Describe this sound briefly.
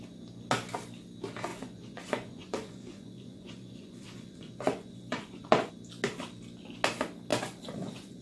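Close-up eating sounds: wet clicks and smacks of chewing and lip-smacking, coming in clusters with short pauses, over a steady low hum.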